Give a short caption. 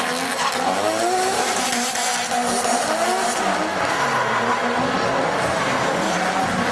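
Drift cars' engines revving up and down again and again, with tyres screeching as the cars slide sideways through the turns.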